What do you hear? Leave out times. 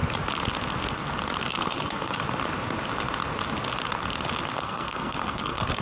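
Tropical-storm wind and heavy rain: a steady, loud roar with the wind buffeting the microphone in gusts, and raindrops crackling against the camera's waterproof housing.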